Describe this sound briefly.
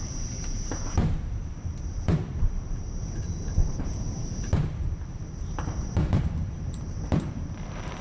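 Aerial fireworks shells bursting in a display: a dozen or more sharp bangs at irregular intervals, sometimes two in quick succession.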